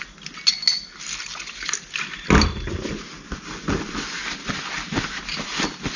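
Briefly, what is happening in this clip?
Light metallic clinks and taps of engine bearing shells being handled and set down on a hard surface.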